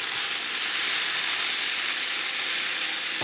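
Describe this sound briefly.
Chicken pieces sizzling steadily in hot oil in a frying pan as they brown.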